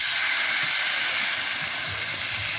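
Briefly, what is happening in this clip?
Hot oil in a wok sizzling as peeled boiled eggs, rubbed with salt and turmeric, are tipped in. The sizzle sets in suddenly and carries on as a steady hiss.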